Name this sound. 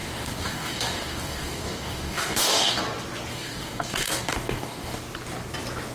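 air rifle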